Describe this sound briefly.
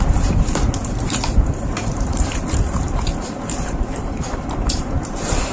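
Close-miked chewing of a mouthful of rice and egg masala, with irregular wet mouth clicks and smacks, while fingers mix rice on a banana leaf.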